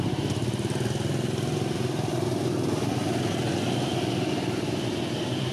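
A small engine running steadily at an even, low idle-like pitch, with a faint high steady whine above it.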